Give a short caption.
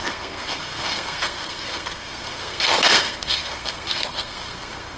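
Workshop handling noise.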